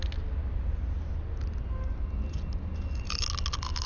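Flaky croissant crust crackling as it is bitten into and chewed right at a small hand-held microphone, with a burst of crisp crunches about three seconds in.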